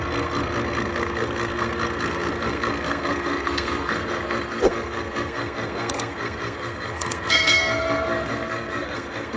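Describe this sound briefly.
Milling machine running with a disc gear cutter cutting a tooth space into a duralumin spur-gear blank: a steady motor and spindle hum under continuous cutting noise.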